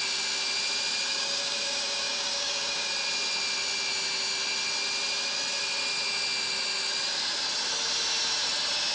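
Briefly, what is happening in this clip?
VEVOR MD40 1100 W magnetic drill running a 12 mm annular cutter through about 10 mm thick steel plate.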